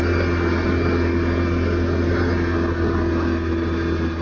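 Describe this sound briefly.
Can-Am Outlander 570 ATV's V-twin engine running under way at a steady, even speed, a loud constant drone.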